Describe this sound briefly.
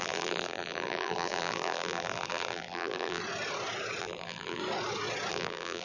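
Large industrial wood chipper running under load as whole logs are fed in and chipped: a loud, steady, dense grinding and rasping over the engine.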